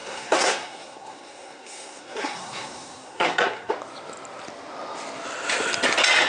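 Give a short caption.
Steel parts clanking and knocking as a bent steel tiller tube is handled and carried, in irregular metallic knocks.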